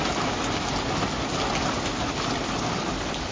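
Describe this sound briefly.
Steady rain falling on trees and leaf-covered ground.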